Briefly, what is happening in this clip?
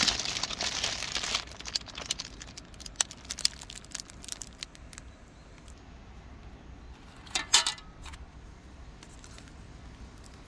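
Aluminium mess tin and a compact camping gas stove being handled and set up, with scattered metal clinks and clangs.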